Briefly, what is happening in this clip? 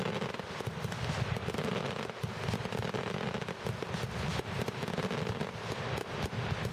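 Aerial firework shells bursting one after another in a dense, unbroken barrage of overlapping bangs.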